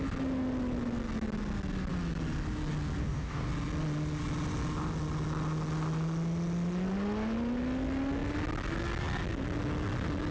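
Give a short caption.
BMW S1000RR inline-four sport-bike engine heard from the rider's seat over steady wind rush.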